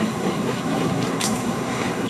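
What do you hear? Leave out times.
Close-up chewing of crunchy fried onion rings.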